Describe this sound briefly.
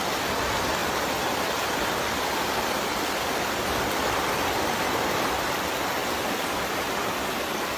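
Tall waterfall of muddy floodwater pouring down a cliff face: a steady, even rush of falling water.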